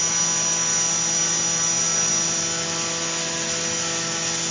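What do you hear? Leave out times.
Brushless motor and drone-scale propeller on a thrust test stand, running steadily at about 5,000 RPM: a faint, even hum with a thin high tone above it.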